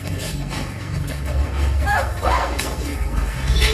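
Newborn puppies crying while they nurse: two short high squeaks, each rising and then falling in pitch, about two seconds in, over a low steady rumble.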